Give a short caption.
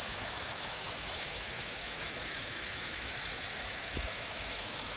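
Insects droning in tropical forest: one continuous high-pitched tone, unbroken and even, over a faint steady hiss.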